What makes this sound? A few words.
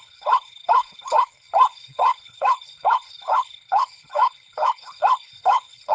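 waterhen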